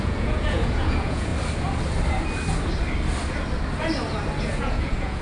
Fude St., 金山區和平里 - Walking in a small alley
Walking through the traditional market, Walking in a small alley
Sony PCM D50+ Soundman OKM II